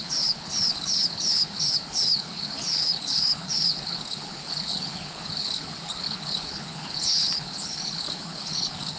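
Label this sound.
animal calls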